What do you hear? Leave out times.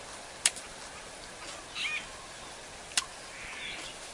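Near-quiet woodland ambience with a few faint, short bird calls and scattered soft clicks.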